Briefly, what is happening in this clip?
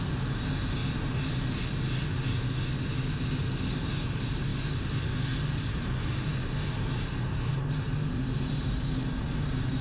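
Automotive paint spray gun hissing steadily as base coat is sprayed.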